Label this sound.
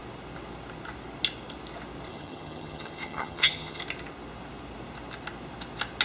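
nuts and washers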